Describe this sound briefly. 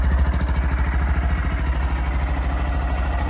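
Honda Monkey 125's air-cooled single-cylinder four-stroke engine idling steadily.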